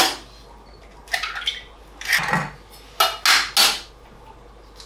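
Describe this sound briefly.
Eggs cracked with a kitchen knife over a glass bowl: a long run of sharp taps and cracks on the shells. It opens with beaten egg hissing as it pours into simmering water in a pan, and two loud knocks come before the cracking.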